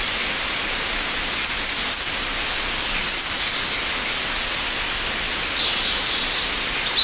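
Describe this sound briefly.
Small songbirds chirping and trilling: many short, high calls overlapping throughout, with a few rapid trills, over a faint steady hiss.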